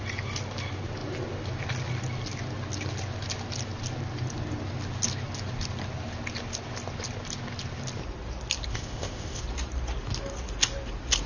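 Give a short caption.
Someone chewing and biting french fries close to the microphone: many short, sharp crunches and mouth clicks over a steady low hum.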